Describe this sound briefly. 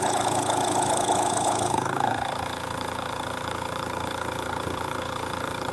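Small 12 V electric brake-servo vacuum pump running, switched back on by its vacuum switch after the vacuum was released.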